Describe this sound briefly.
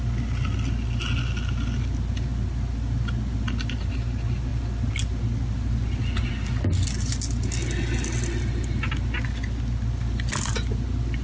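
Handling noise from phone repair work on a silicone mat: faint clicks and rustles over a steady low hum.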